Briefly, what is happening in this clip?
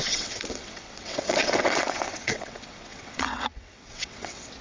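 Rustling and scattered clicks and knocks of someone moving through clutter in the dark.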